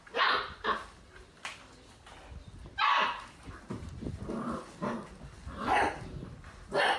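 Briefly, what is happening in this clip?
Six-week-old Old English Sheepdog puppies barking in play.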